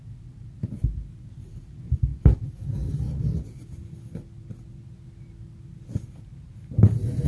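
Hand embroidery: a needle and embroidery thread worked through fabric, with soft scratchy rasping as the thread is drawn through the cloth. Two sharp taps sound, a little under two and a half seconds in and again near the end.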